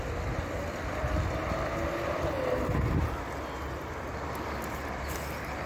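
Wind rumbling on a phone microphone, gusting louder about three seconds in, with a faint distant engine hum that drifts up and down in pitch.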